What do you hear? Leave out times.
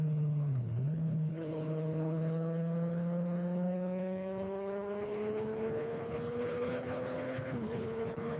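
A 2017 Triumph Street Triple 765RS's inline three-cylinder engine through a Scorpion Serket Taper carbon slip-on exhaust, under way: its pitch climbs hard through several quick gear changes.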